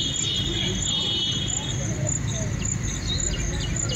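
Insects chirping: a steady high-pitched trill through the first second and a half over very high ticks repeating about twice a second, with a low background rumble.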